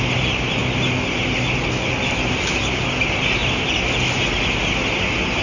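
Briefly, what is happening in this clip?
A huge flock of broiler chicks peeping all at once, a dense unbroken chorus of high chirps over a steady low hum.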